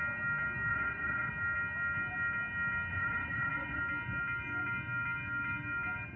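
Railroad grade-crossing warning bells ringing with a steady pulse, cutting off about six seconds in as the crossing clears after the train has passed.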